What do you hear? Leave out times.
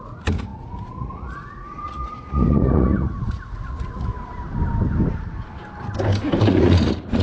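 Emergency-vehicle siren wailing, its pitch sweeping slowly up and down in long rises and falls, over scattered sharp knocks and clatter.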